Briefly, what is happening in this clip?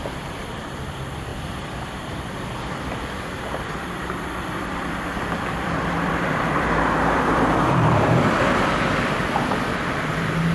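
Freight cars rolling past on the track, a steady rumble and rattle of steel wheels on rail.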